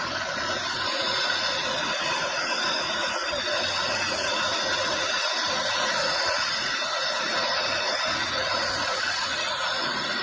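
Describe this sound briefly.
Electric rotary carving spindle in a stone workshop running steadily, making an even, unbroken noise.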